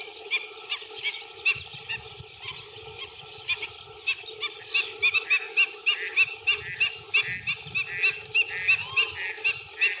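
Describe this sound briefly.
Animal calls.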